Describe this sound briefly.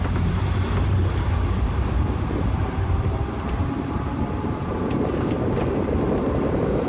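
Hong Kong double-deck electric tram running along its street track, heard from inside: a steady rumble of steel wheels on the rails over a low motor hum.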